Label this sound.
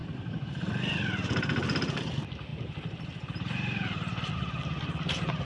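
motorcycle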